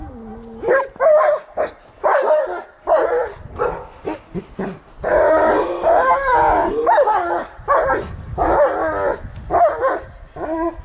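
A German shepherd gives a short whine, then barks loudly and repeatedly from about half a second in, with a fast run of barks near the middle. It is barking at a decoy who is provoking it with a jacket during protection training.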